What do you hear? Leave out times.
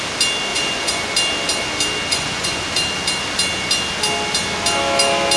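Grade-crossing bell ringing in a fast, steady rhythm.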